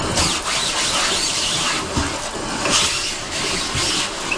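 Bathtub faucet running hot water onto a screen-printing screen while a sponge scrubs the mesh, washing out emulsion remover. It is a steady splashing rush with scrubbing strokes over it.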